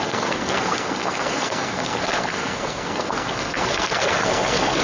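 Wind-driven waves slapping and lapping against the reservoir bank, with wind buffeting the microphone, a crackling wash of water that grows louder about four seconds in.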